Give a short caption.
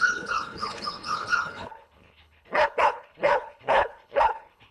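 Dogs barking repeatedly.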